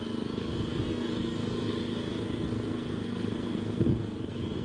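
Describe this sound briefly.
Motorcycle engine running steadily at an even speed.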